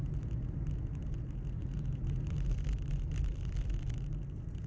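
A vehicle driving along a paved road: a steady low rumble of road noise.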